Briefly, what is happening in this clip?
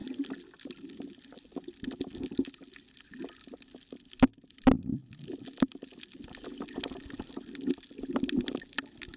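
Muffled water sloshing and gurgling around a camera held underwater, with many sharp clicks and knocks scattered throughout.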